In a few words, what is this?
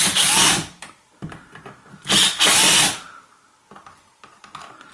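screwdriver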